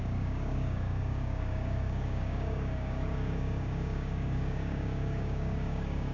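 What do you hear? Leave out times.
Engine of a heavily loaded Ranger utility vehicle running steadily under load in low gear while it climbs a slope.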